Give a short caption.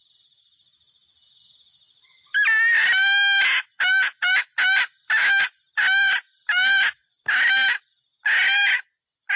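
Hen junglefowl cackling, a loud 'kek-kek' call used as a lure to draw in males.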